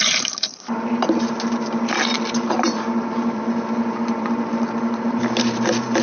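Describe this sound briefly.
Metal spoon clinking and scraping against bowls while stirring a thick paste and mixing cut vegetables: scattered light clicks.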